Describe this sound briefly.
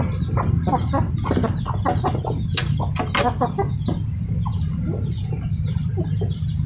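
Chickens clucking in short, scattered calls, with a few sharp clacks as bundled wooden fly egg-laying strips are set down in a plastic tray.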